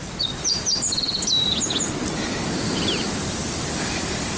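Small songbirds chirping: clusters of short high chirps and a quick trill of repeated notes, once near the start and again near the end, over a steady low outdoor background rumble.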